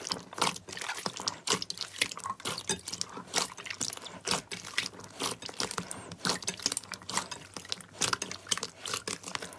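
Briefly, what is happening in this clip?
Hands squeezing and kneading slime: a dense run of small crackles, pops and squelches.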